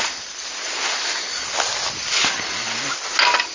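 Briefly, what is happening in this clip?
Footsteps and rustling through tall grass and brush, in uneven strides.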